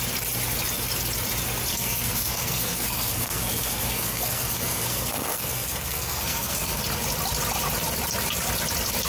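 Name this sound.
fountain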